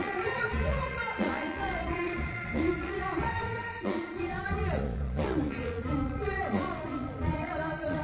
Taoyuan Village, Beitou - Taiwanese opera
Taiwanese Opera, Zoom H4n + Soundman OKM II